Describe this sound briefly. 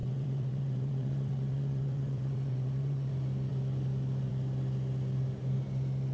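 Light aircraft's piston engine and propeller droning steadily, heard from inside the cabin.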